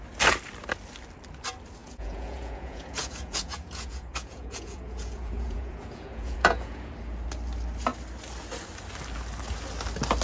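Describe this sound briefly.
A spade scraping into soil and tipping shovelfuls of earth into a steel wheelbarrow, with a few sharp knocks.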